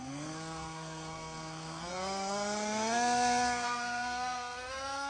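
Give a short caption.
1400kv brushless electric motor spinning an 8x4.5 propeller on a foam RC plane, spooling up at launch and in flight.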